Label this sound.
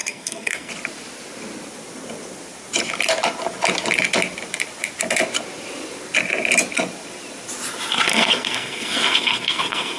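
model railway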